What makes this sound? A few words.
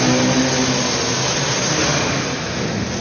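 machinery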